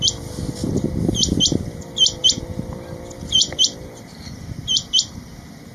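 Male rain quail (black-breasted quail) calling: five sharp double notes, each note a quick high whistle falling in pitch, repeated about once a second.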